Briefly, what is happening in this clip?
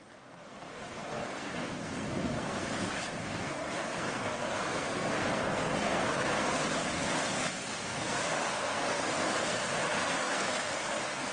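Fountain Geyser erupting.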